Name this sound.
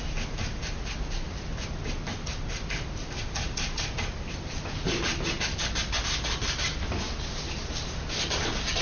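paintbrush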